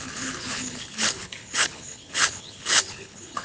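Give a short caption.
Giant taro (maan kochu) leaves being chopped on a bonti, the curved blade on a wooden base: an irregular run of crisp cutting strokes through the rolled leaves.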